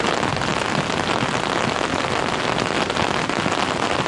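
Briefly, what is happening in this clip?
Steady rain falling, a dense patter of drops with scattered sharper drop hits.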